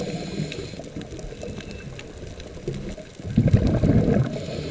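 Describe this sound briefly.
A scuba diver breathing through a regulator underwater.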